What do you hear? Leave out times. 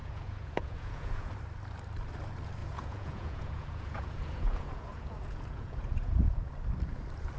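Wind buffeting the microphone in gusts.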